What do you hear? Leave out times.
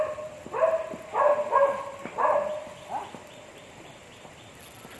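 An animal calling in short, pitched calls.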